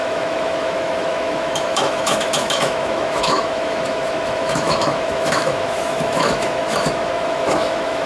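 About a dozen irregular clicks and light knocks as a thin cleaning brush is worked in the white plastic drain trap under a washbasin, over a steady hum.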